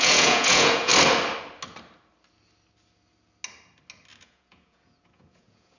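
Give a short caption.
Cordless impact wrench run in a series of rattling bursts.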